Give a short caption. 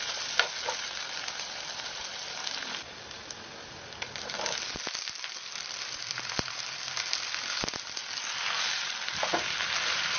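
Oil sizzling as garlic, shallots, curry leaves and brinjal pieces fry in a pot, with a slotted steel spatula clicking and scraping against the pot as it stirs.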